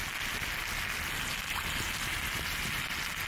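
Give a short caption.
Kale, carrots and venison heart frying in a pan over a campfire: a steady sizzle with occasional sharp pops.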